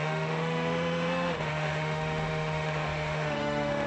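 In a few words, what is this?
motorcycle engine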